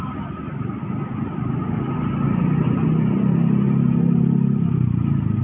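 Heavy tandem-axle dump truck driving close past with its diesel engine running. The engine sound builds to its loudest about three and a half to four and a half seconds in, then eases, over steady road traffic noise.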